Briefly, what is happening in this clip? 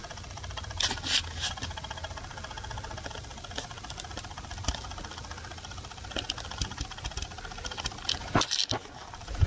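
Mostly quiet background, broken by scattered faint footsteps and clicks.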